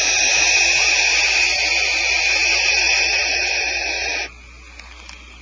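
Young barn owl hissing: one long, steady hiss that cuts off suddenly about three quarters of the way through.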